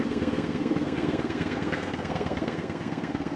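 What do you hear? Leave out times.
A small engine running at a steady idle, with a fast, even pulse.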